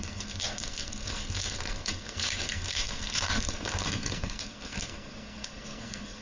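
Foil wrapper of a trading-card pack being torn open and crinkled by hand: a run of crackling rustles, loudest about three seconds in.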